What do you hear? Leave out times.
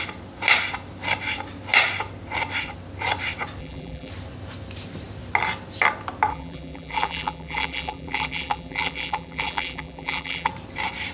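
Kitchen knife slicing shallots thinly on a wooden cutting board: a run of irregular sharp taps of the blade against the board, with a couple of short pauses.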